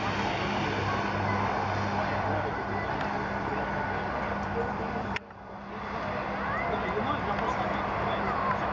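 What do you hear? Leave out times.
Beechcraft King Air C90 landing, its twin turboprop engines droning, with a low tone falling in pitch as it comes past. After a sudden break, steady engine and propeller noise as it rolls along the runway, with voices over it throughout.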